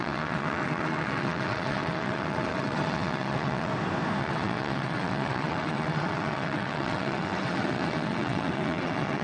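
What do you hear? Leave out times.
A Boeing 767-300ER freighter's twin jet engines at takeoff power during the takeoff roll.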